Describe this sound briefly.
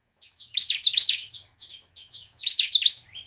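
Bar-winged prinia (ciblek) singing.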